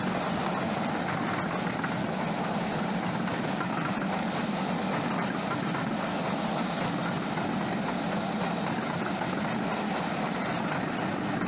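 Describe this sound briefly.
Steam-hauled train passing close by: GWR 94xx pannier tank No. 9466 and its coaches roll past on the rails with a steady rushing noise that fades slowly as the train draws away.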